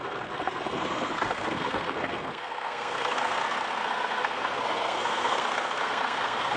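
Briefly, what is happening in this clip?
Detroit DD15 inline-six diesel in a Freightliner Cascadia semi truck idling steadily, heard with the hood open.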